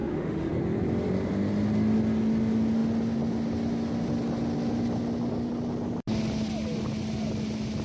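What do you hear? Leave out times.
Motorboat's engine running with heavy wind and water rush.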